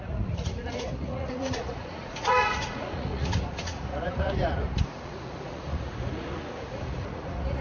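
A brief car horn toot about two seconds in, the loudest sound, over steady crowd chatter and street traffic, with a few scattered light clicks.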